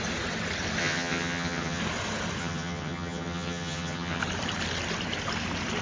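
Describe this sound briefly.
Calm sea washing against shoreline rocks, with a small boat's engine droning steadily offshore.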